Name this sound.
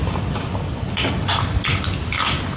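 chewing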